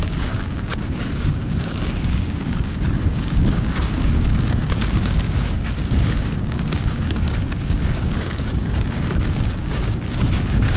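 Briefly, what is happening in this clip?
Wind buffeting the microphone in a steady low rumble, with crackling rustles throughout from the nylon paraglider canopy and lines being handled.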